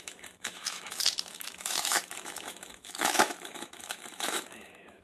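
Foil wrapper of a baseball card pack crinkling and tearing as it is pulled open by hand, in irregular crackly bursts, loudest around the middle.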